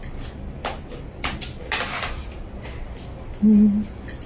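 Forks and spoons clinking and scraping against a plate and a metal tray while eating, with a few sharp clicks and a longer rustling, slurping burst about two seconds in. A brief hummed 'mm' from a voice comes near the end.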